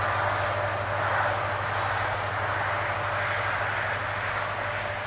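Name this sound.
freight train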